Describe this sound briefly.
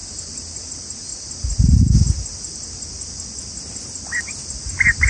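Bulbuls at the nest giving short, high chirps in scattered clusters over a steady high hiss, with a few low thumps.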